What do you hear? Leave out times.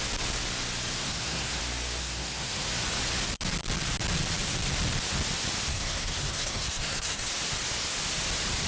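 Steady static hiss from a 5.8 GHz analog FPV video receiver's audio channel.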